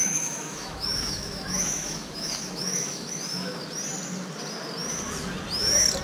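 Small birds chirping: a steady run of high, quick chirps about two a second, several birds overlapping, with louder calls near the end.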